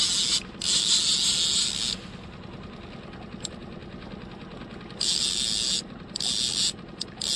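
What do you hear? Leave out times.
Skiff's outboard motor running steadily at trolling speed, with hissing bursts of a fishing reel's drag paying out line as a fish takes the bait.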